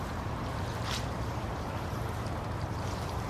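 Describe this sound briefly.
Steady low hum and rumble of a moored ship's running machinery, unchanging throughout.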